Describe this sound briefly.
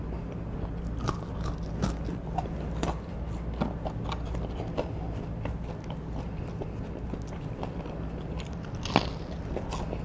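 Close-up eating sounds of McDonald's chicken nuggets: crisp bites and wet chewing, broken by scattered sharp clicks.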